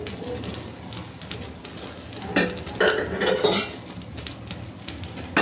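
Metal spatula scraping and clacking against a non-stick frying pan as a cooked egg omelette pizza is loosened for turning: a sharp clack about two and a half seconds in, a short run of scraping and clatter after it, and the loudest clack near the end.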